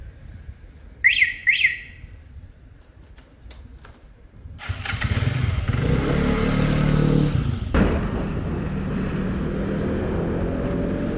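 Two quick rising chirps and a few clicks, then a motor scooter starts up about four seconds in and runs with a low hum. The sound then changes abruptly to a steady ride: road and wind noise under a faint hum that rises slowly in pitch as it speeds up.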